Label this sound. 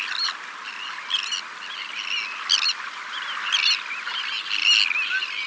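birds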